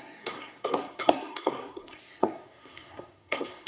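Table knife cutting through crumbly pie dough in a glass mixing bowl, the blade clinking against the glass in a string of irregular sharp taps.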